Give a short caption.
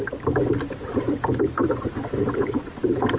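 Kayak paddling: water splashing and dripping off the paddle blades in a continuous, irregular patter of small splashes.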